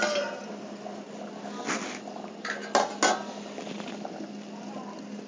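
A steel plate used as a lid is lifted off a steel cooking pot with a metallic clatter. A few sharp clinks of steel utensils follow about two seconds and two and a half seconds in.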